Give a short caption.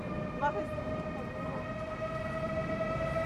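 A train crossing a steel truss railway bridge close by, with a low rumble under a steady whine of several tones.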